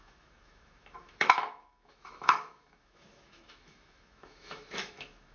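Ceramic mosaic tile pieces clinking against the tiled floor, twice and sharply about one and two seconds in, the first with a short ring. Near the end come a few lighter taps and scrapes of tile on tile.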